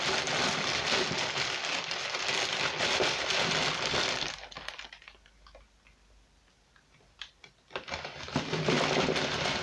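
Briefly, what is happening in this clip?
Crinkly material, such as packaging, being rustled and crumpled by hand. It comes in two spells.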